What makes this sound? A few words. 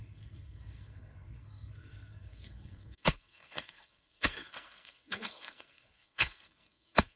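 chopping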